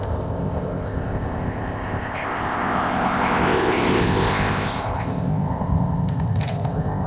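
Police helicopter overhead, its engine and rotor giving a steady low hum with several held tones. A louder rushing sound swells from about two and a half seconds in, peaks, and fades a couple of seconds later.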